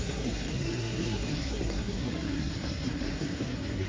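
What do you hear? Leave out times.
CSX double-stack intermodal freight train passing close by: the steady rumble and rattle of the container well cars' wheels on the rails, with clickety-clack over the rail joints.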